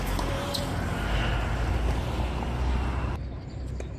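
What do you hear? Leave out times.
Tennis balls struck with rackets during a rally, a few sharp pops over a steady low rumble.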